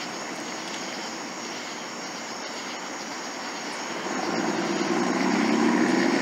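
Steady outdoor night hum with insects chirring; about four seconds in, a low engine hum swells up and holds.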